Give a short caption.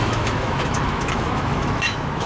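Steady roadside traffic noise from passing vehicles.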